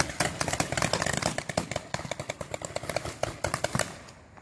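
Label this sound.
paintball marker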